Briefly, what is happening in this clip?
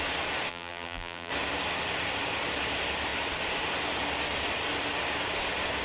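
Passenger car SPK32717 of a Taiwan Railway ordinary train running at about 50 km/h, most likely inside a tunnel: a steady, loud rushing roar of wheels on rail and moving air.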